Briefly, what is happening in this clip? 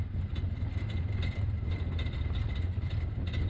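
Side-by-side UTV engine running steadily at low trail speed, with a constant high whine above the low drone. Short knocks and rattles come through as the machine rolls over the rocky trail.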